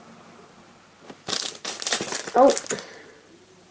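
Clear plastic packet of a rubber stamp crinkling in the hands as it is turned over: a run of crackles from about one and a half seconds in to about three seconds in.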